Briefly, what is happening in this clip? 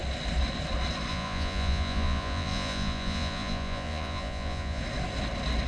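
Wind rushing over the microphone while snowboarding fast through deep powder, mixed with the hiss of the board sliding on snow.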